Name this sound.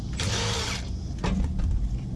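impact wrench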